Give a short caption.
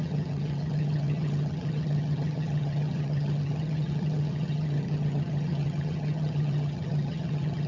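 Classic Mini's four-cylinder A-series carburetted engine idling steadily with the choke off, settled back to its normal idle.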